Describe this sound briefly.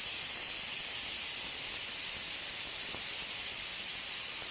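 Hawkins pressure cooker whistling.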